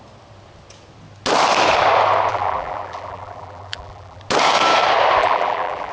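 Two pistol shots from a Springfield XD-40 in .40 S&W, about three seconds apart. Each is followed by a long echo that fades over about two seconds.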